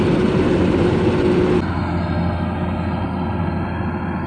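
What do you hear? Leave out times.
Rice combine harvester running in the field, its engine and header making a steady machine drone with a constant hum.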